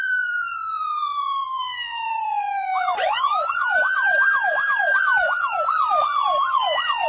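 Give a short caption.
Voices imitating a police siren.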